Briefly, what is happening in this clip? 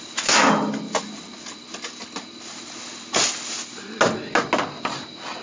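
Sharp knocks and bangs against a metal dumpster, with stretches of plastic trash bags rustling as a reacher-grabber pokes through them. A faint steady high whine runs underneath.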